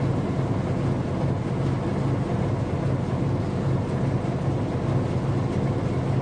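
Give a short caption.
Steady low engine drone of a ship under way.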